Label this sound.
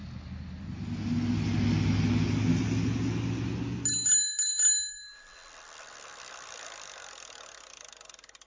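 tractor engine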